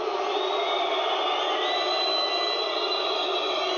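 A large crowd shouting and whistling. The noise swells over the first second and then holds steady, with several long, high whistles held over it.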